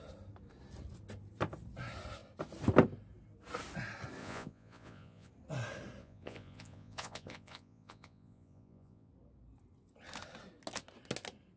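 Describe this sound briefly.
Hand work on a car tyre and alloy wheel with tyre levers: irregular knocks, scrapes and clatter.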